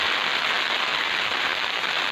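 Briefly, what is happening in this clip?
Steady monsoon rain falling on wet ground and standing water, an even hiss that runs without a break.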